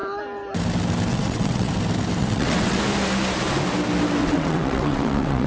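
A nitro Funny Car's supercharged nitromethane Hemi V8 running at full throttle down the drag strip: a loud, harsh roar that cuts in suddenly about half a second in and holds steady, its pitch easing slightly near the end.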